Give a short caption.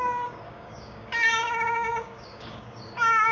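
Mother cat meowing over and over to call her kittens.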